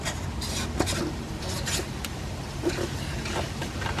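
Plastic oil filter housing cap being turned by hand against its aluminium housing: faint rubbing and scraping with scattered small clicks, one sharper tick about a second in. The cap's threads are not starting evenly, so it is not going on smoothly.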